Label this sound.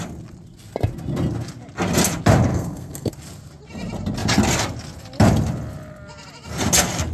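concrete blocks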